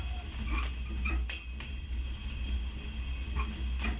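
Rail car's wheels and bogie running on track, heard close from beneath the car: a loud steady low rumble broken by several sharp, irregularly spaced clacks as the wheels strike rail joints.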